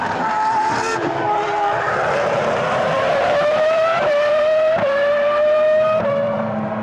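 Formula One car's 3.0-litre V10 engine at high revs. Its pitch falls as it passes and heads away, then climbs in steps through several quick upshifts as the car accelerates.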